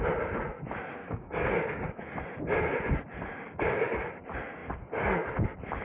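A runner breathing hard close to the microphone, a steady rhythm of about two breaths a second, with footfalls thudding underneath.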